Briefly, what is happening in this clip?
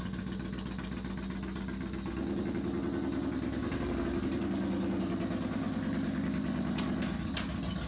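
Yamaha Bolt R-Spec's air-cooled V-twin running with its exhaust baffles removed.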